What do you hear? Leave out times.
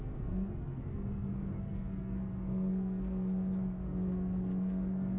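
VW Golf 7 GTI TCR's turbocharged 2.0-litre four-cylinder engine under hard driving, heard from inside the cabin.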